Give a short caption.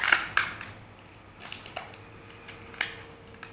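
Crinkling and crackling of a Kinder Joy's foil lid being handled and peeled off its plastic tray: a string of sharp crackles and clicks.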